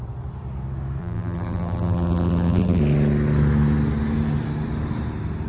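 A car driving past with a low, steady engine note, growing louder to a peak about three to four seconds in and then fading.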